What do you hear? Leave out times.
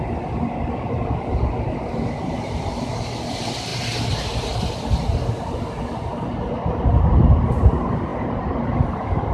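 N700A Shinkansen train pulling out of the platform and accelerating.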